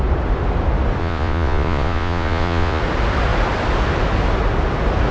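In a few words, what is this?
ambient noise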